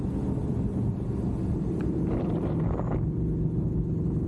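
Honda VFR800 Interceptor's V4 engine running at a steady cruise under way, its pitch holding level, with low wind rumble on the microphone.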